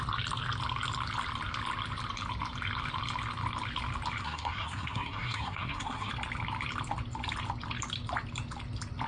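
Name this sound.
water faucet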